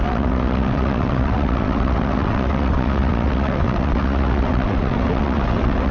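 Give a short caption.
Steady, overloaded din of heavy lorry engines running in slow procession traffic, mixed with crowd voices.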